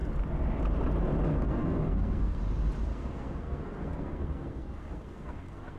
Binckhorstlaan, Den Haag - Carbridge & Birds
The water was partly frozen and several kinds of birds including ducks, swans and coots where swimming and walking around. Also you can hear the cars driving over the bridge.
Recorded using a Senheiser ME66, Edirol R-44 and Rycote suspension & windshield kit.
Laak, The Netherlands